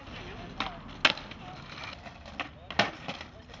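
Skateboard on asphalt: a handful of sharp wooden clacks as the deck is popped and slaps the ground during a trick attempt, the loudest a little over a second in.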